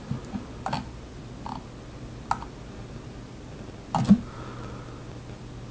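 A handful of faint, separate clicks and taps about a second apart, the loudest a double tap about three and a half seconds in, over a low steady hum of room tone.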